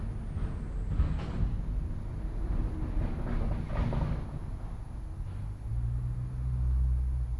Guishan Station, Yilan County - Outside the station
Outside the station, Birdsong, Very hot weather, Traffic Sound